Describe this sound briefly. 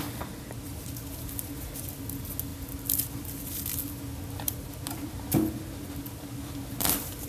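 Small hand shovel digging and scraping in potting soil in a plastic planter: faint scattered scrapes and crunches of soil, a dozen or so over the stretch.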